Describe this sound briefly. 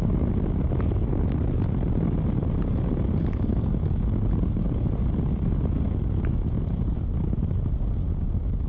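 Steady low rushing of wind on the camera microphone of a Honda ADV 160 scooter riding at road speed on a wet road, mixed with the scooter's running and tyre noise.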